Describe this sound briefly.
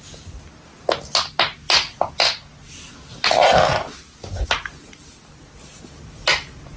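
Kitten playing with a wand toy: several bursts of quick, scratchy clicks and rustles as its claws and body scrabble on a rug and wooden floor and snag the toy.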